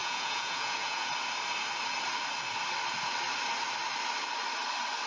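Handheld hair dryer running steadily at close range: an even rushing blow with a steady motor whine in it.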